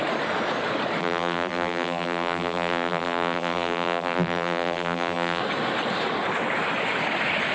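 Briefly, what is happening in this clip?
Steady rushing noise of surf and wind on the microphone.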